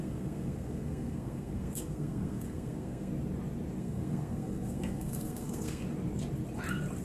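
Steady low room hum with a few faint clicks. Near the end there is a soft paper rustle as fried food is picked from a paper-lined platter.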